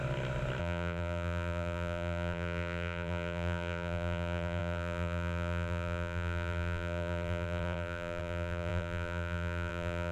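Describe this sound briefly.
Biplane's piston engine running steadily in flight, a constant drone with a stack of steady tones, under heavy wind rush across the wing-mounted camera in the slipstream.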